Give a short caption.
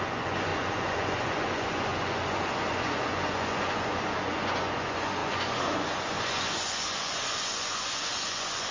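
Liebherr R962 hydraulic crawler excavator working, its diesel engine and hydraulics running steadily under load as the bucket digs through broken rock.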